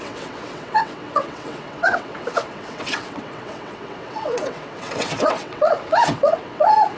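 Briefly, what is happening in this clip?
Young English golden retriever puppies squeaking in play.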